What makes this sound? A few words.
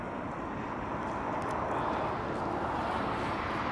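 road traffic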